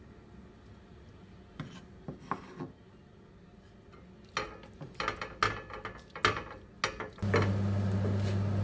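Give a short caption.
Cooking in a stainless steel frying pan: scattered knocks and clatter of a wooden spoon and food against the pan.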